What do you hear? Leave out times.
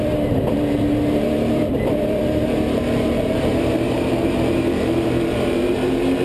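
Super Late Model stock car's V8 racing engine at full race pace, heard from inside the cockpit.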